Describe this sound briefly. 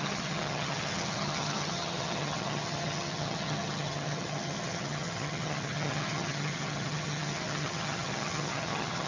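Heavy articulated trucks drive slowly past one after another on wet tarmac.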